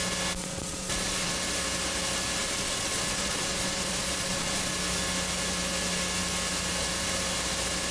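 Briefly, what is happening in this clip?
Steady hiss and electrical hum with several steady tones and no other sound: the noise floor of an analogue video tape with no recorded sound.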